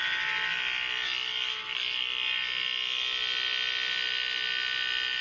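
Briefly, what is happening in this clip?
Electric hair clippers running with a steady high buzz, cutting the bulk off a head of grown-out hair.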